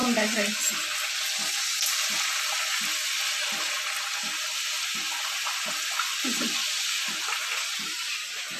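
Battered snacks deep-frying in a kadai of hot oil, a steady sizzle as they are stirred and turned with a slotted spoon. The sizzle eases a little near the end.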